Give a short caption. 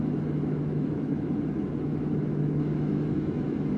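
Steady cabin noise inside a Boeing 737-700 taxiing slowly, its two CFM56 engines at taxi idle, with an even low hum.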